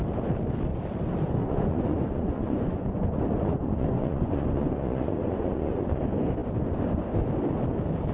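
Wind buffeting the microphone of a camera on an exposed volcanic slope: a loud, steady rushing noise, heaviest in the low end.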